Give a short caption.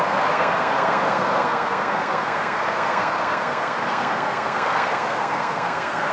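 Strong wind rushing steadily across the microphone.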